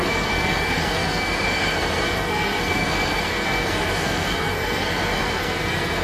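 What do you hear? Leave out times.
Cab sound of an EMD SD40-2 freight locomotive under way: the 16-cylinder two-stroke diesel drones steadily, with a high steady whine over it and the rumble of wheels on rail.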